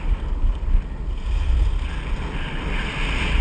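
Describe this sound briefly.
Wind buffeting an action camera's microphone during a fast ski run, a gusty low rumble, with skis scraping and hissing over tracked, hard-packed snow.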